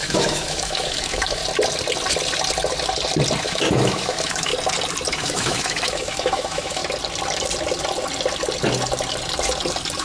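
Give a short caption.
A knife scraping and knocking on a cutting board as fat and membrane are trimmed from raw beef.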